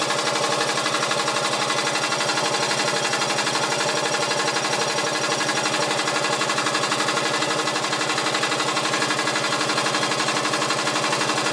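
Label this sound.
air compressor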